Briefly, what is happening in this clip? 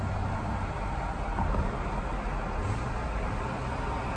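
Steady road and engine noise heard from inside a moving car: a loud, even rumble with a low hum.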